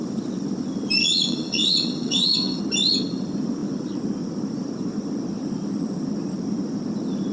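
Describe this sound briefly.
Bald eagle calling.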